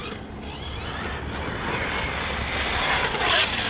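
Electric RC desert buggy's brushless motor running on a 6S battery, a whine under noise that rises and climbs in pitch near the end as it accelerates.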